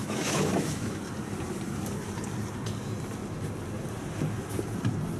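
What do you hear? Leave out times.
Steady engine hum inside a vehicle's cabin, with rustling and bumping as a tiger-skin rug is handled and unrolled, and faint voices.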